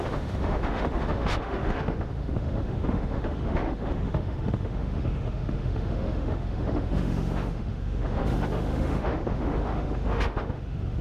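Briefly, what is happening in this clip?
Indian cruiser's V-twin engine running on the road, mostly covered by heavy wind noise on the microphone.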